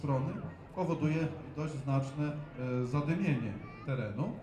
Lidzbark Warmiński, Bishops Castle, Battle - Napoleon's battle (part 1)
The biggest battle of Napoleon's east campaigne which took place in Warmia region (former East Preussia).
Lidzbark Warmiński, Poland, 7 June 2014